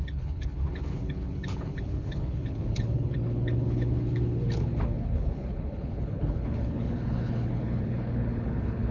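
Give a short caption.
Cabin noise of a delivery van being driven: steady engine and road rumble throughout.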